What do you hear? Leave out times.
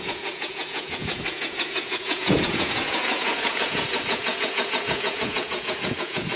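Flapping-wing RC ornithopter's brushless outrunner motor and wing drive buzzing, its pitch slowly rising and falling as the throttle changes.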